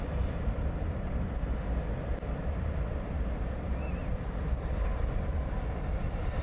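Steady low rumble of a passenger train approaching along the tracks, mixed with wind buffeting the microphone.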